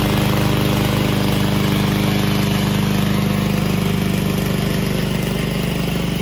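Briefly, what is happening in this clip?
Loncin 224cc single-cylinder four-stroke gasoline engine pull-started with its recoil starter.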